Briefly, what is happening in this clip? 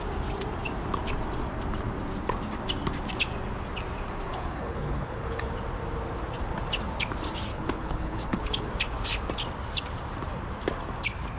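Tennis doubles play: sharp pops of a tennis ball struck by rackets and bouncing.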